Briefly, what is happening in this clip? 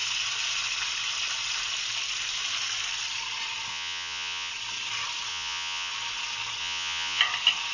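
Green peppers sizzling steadily in hot oil in an aluminium pot, fried and ready to come out.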